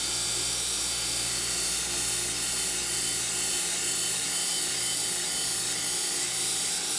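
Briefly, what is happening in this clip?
Bench belt sander running steadily with a steel tube being sanded against the belt.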